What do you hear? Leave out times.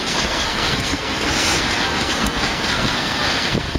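Freight train wagons rolling across a railway bridge: a steady rushing noise with many sharp clacks from the wheels over the rail joints.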